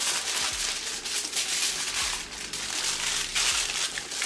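Aluminium foil crinkling and crumpling in short repeated rustles as hands fold and press it around pork chops.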